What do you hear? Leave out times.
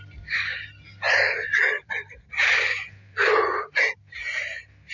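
A man's breathy gasps and exhalations, about a dozen short uneven bursts without words, as he is overcome with emotion.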